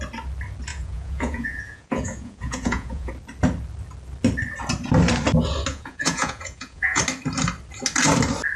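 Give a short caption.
Light clicks and taps of a screwdriver, terminal screws and wire ends as wires are fastened to the terminals of an infrared-cooker heating plate.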